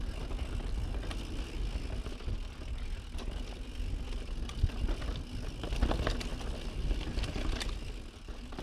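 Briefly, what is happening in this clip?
Santa Cruz Bronson C full-suspension mountain bike ridden fast down a dirt and sandstone singletrack: continuous wind rumble on the camera microphone over tyre noise on dirt and rock, with frequent sharp knocks and rattles as the bike hits bumps and rocks.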